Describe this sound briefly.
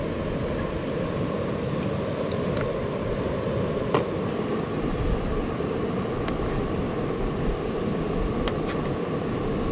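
Gas burner of a Trangia stove running steadily, a continuous rushing hiss. A few light clicks from a knife cutting sausage on a plastic board.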